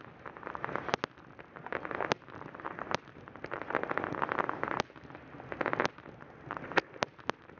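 Fireworks display: dense crackling from glittering star shells, with several sharp bangs of shell bursts scattered through.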